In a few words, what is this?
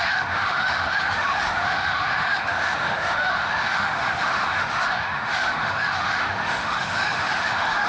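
goose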